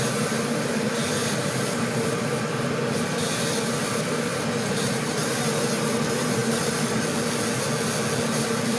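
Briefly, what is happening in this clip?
A 30 W fiber laser marker running with a steady machine hum.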